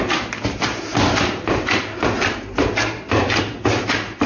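Gloved hands kneading a tub of spiced ground-meat sucuk mixture: a run of irregular wet slaps and squelches, two or three a second, as the meat is pressed and folded to work it into a sticky paste.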